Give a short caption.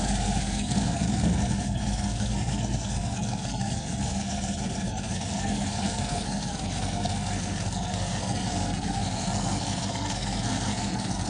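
Powerboat inboard engines idling, low and steady.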